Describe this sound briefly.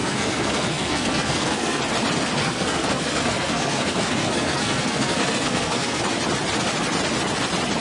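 Waterfall: the steady, even rush of water falling into a pool, unchanging throughout.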